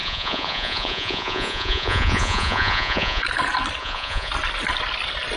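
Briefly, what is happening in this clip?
Water trickling steadily through a beaver dam, a continuous even splashing hiss.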